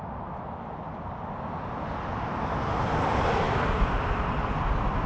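Wind buffeting the microphone and the rolling rush of a RadRover electric fat-tyre bike riding along a trail, a steady noise that grows louder about halfway through.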